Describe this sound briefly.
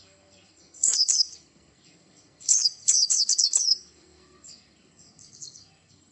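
A white-eye (pleci) sings in the 'ngalas' style.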